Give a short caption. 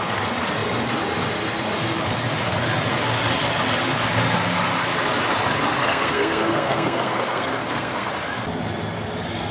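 Model train running on the layout's track: the steady whir of its small electric motor and the rumble of wheels on rail.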